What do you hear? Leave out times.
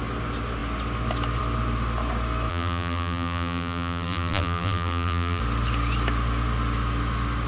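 A steady low mechanical hum, like a motor or engine running, continues throughout.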